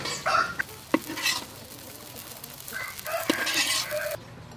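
Metal spatula stirring and scraping in a wok with sizzling frying, and a couple of sharp taps of the spatula against the pan. The sizzle cuts off shortly before the end.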